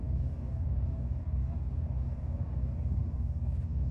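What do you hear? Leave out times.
A loud, steady low rumble with a droning hum: an idling vehicle engine.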